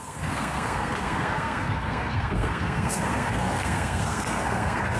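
2005 Nissan Xterra's 4.0-litre V6 idling steadily through a Flowmaster Super 44 muffler, a low even exhaust note, with one brief louder pulse about two and a half seconds in.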